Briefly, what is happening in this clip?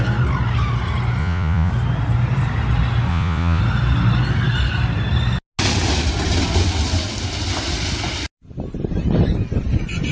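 Cars doing donuts on a blocked highway: engines running and tyres skidding and squealing in a steady din.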